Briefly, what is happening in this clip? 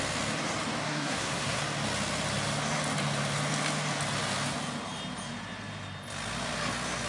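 Mahindra 585 tractor's diesel engine working under load as its front dozer blade pushes soil.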